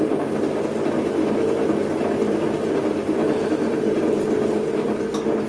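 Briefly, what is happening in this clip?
Electric potter's wheel spinning with a steady hum while a pad of wet clay is spread out across its wheel head.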